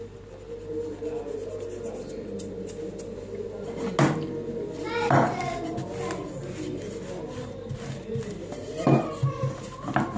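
Wooden rolling pin knocking against a wooden tabletop while dough is rolled out: a sharp knock about four seconds in, a louder one a second later, and a cluster of lighter knocks near the end.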